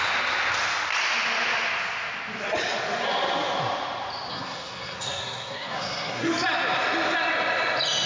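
Basketball game in a gym: a basketball bouncing on the hardwood a few times, sneakers squeaking sharply on the floor, and players calling out to each other.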